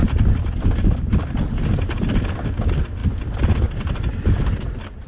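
Wind buffeting the microphone, a heavy uneven rumble with irregular thumps, fading out near the end.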